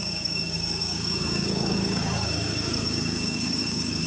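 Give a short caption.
Steady high-pitched insect drone over a low engine rumble.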